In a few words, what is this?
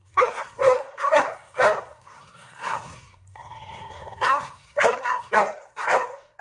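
dog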